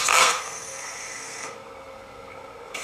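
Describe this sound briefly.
Electric arc welder crackling as two pieces of half-inch steel rod are welded together.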